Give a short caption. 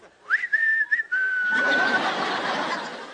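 A man whistling a tune in short held notes, in three phrases, with a studio audience laughing between the phrases.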